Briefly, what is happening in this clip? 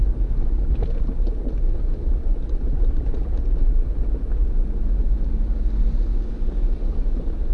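Jeep Wrangler running steadily as it drives off-road: a constant low rumble of engine and drivetrain with a faint steady hum over it.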